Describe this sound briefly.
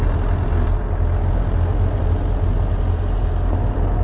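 Car driving along a worn asphalt road: a steady low rumble of engine and tyre noise with no distinct events.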